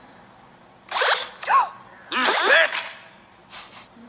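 A woman's voice crying in short, high, wavering sobs: two quick ones about a second in, then a longer one a little past the middle.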